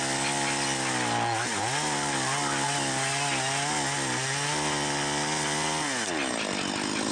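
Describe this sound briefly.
Two-stroke chainsaw cutting through a hollow dead tree trunk.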